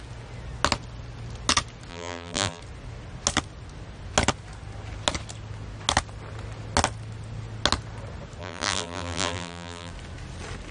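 Eleven sharp chopping blows at a steady pace, a little under one a second, some with a quick second knock, stopping about nine seconds in.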